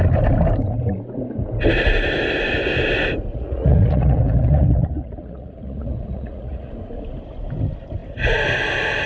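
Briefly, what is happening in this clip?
Scuba regulator breathing heard underwater.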